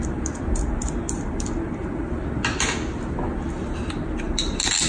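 Light clicks and taps of a threaded metal inductive sensor and a 3D-printed plastic jig being handled and fitted together. There is a sharper click about two and a half seconds in and a cluster of clicks near the end.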